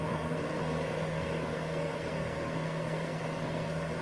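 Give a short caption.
Kubota M6040SU tractor's diesel engine running steadily as it drives a rotary tiller through flooded paddy mud, slowly fading as the tractor moves away.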